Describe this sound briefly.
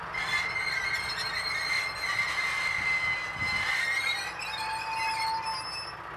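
6Dg diesel shunting locomotive passing slowly with a rake of flat wagons loaded with rails, its engine and wheels rumbling steadily.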